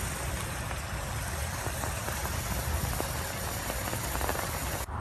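Lump of sodium metal burning on damp ground, sizzling with a steady crackling hiss that suddenly thins out about five seconds in.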